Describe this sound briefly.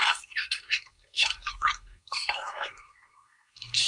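Raw prawns being washed by hand in a steel bowl under a running tap: water splashing and sloshing in irregular bursts as they are rubbed and the water is poured off into the sink, with a couple of short pauses.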